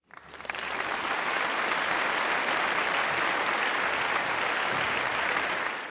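Crowd applause: many hands clapping together, swelling in quickly, holding steady for about six seconds, then cutting off abruptly as a dropped-in applause track.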